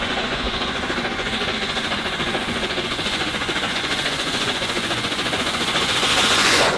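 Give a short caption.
LNER A3 Pacific steam locomotive 60103 Flying Scotsman running at speed with a train of coaches.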